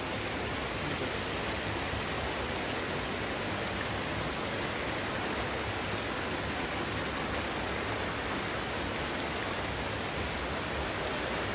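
Indoor fountain's falling and splashing water making a steady, even rushing noise.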